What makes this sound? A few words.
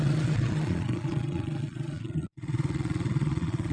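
motorcycle engine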